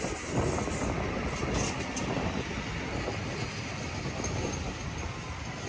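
Alstom Citadis 305 light rail tram running along the track, a steady running noise that grows louder about half a second in.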